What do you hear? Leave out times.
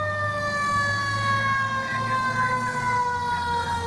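Fire truck siren giving one long wail that winds slowly and steadily down in pitch, like a mechanical siren coasting, over the low rumble of the truck's engine as it drives past.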